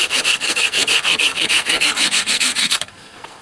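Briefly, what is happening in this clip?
Folding hand saw cutting through dry wooden poles with quick back-and-forth strokes, in three bouts.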